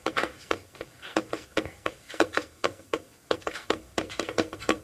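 Light, irregular clicking, several short clicks a second.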